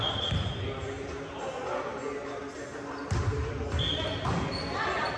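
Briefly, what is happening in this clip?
Indoor volleyball game in an echoing gymnasium: repeated sharp smacks of the ball being hit and bouncing on the hardwood floor, with short high squeaks and players' indistinct shouts and chatter.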